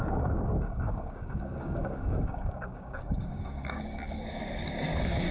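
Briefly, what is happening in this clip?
Muffled underwater rush of moving water with the steady drone of a boat's outboard motor, as heard by a camera held underwater.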